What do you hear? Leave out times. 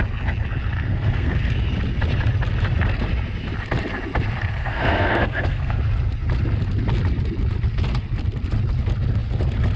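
Riding noise of a mountain bike descending a rough natural trail, heard from a camera mounted on the bike or rider: wind buffeting the microphone as a constant rumble, over continual knocking and rattling from the bike on rocks and roots, with a few brief higher-pitched sounds.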